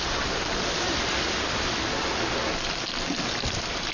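Batches of Korean twigim (battered fritters) deep-frying in hot oil, a steady sizzling hiss, with a few faint clicks about three seconds in.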